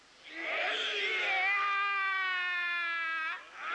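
A long, drawn-out kiai shout from Jikishinkage-ryu Hojo kata practice, held for about three seconds on a steady, slightly falling pitch before breaking off, and a second shout starting near the end.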